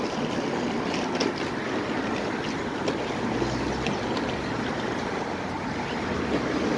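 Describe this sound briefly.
Steady city street noise: a continuous wash of traffic with no single event standing out.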